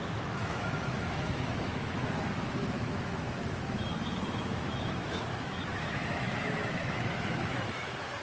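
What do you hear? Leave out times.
Dense, steady din of jammed road traffic: motorbike, auto-rickshaw, car and truck engines running together.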